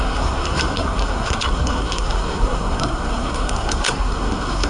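A duct-tape pouch being handled and its flap opened: a few sharp crinkling clicks of the tape, about three of them spread through, over a steady low rumble.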